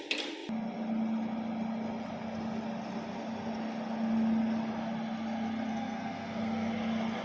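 Carpet extractor machine running: a steady motor hum with one constant tone over a rushing noise, coming in abruptly about half a second in after a sharp tap.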